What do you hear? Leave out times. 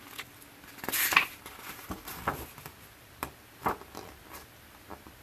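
Paper instruction booklet being opened and its pages handled.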